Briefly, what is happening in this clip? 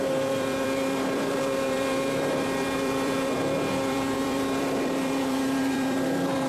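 Electric motor of a forklift battery-changing machine running with a steady whine, holding one constant pitch.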